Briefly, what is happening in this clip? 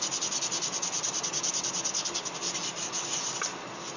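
Fine-grit foam sanding stick rubbed in rapid back-and-forth strokes over a plastic model kit leg, smoothing hardened putty over its seams.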